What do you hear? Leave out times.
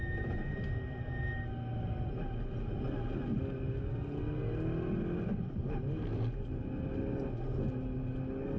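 Renault Clio 172 Cup rally car's four-cylinder engine heard from inside the cabin, revving up and dropping back again and again as it is driven hard through the gears, with tyre and road rumble underneath. A high steady beep sounds on and off several times.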